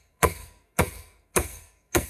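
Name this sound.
wood striking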